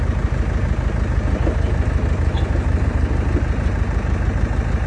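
An engine running steadily at a constant speed, a low even throb with no change in pace.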